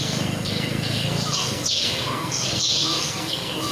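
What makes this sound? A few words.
bird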